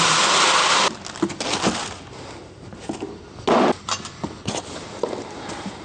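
A cardboard box of car parts shoved across a concrete floor: a loud scraping rush lasting just over a second that stops abruptly, followed by scattered clinks and knocks of loose metal parts being handled, the sharpest about three and a half and four and a half seconds in.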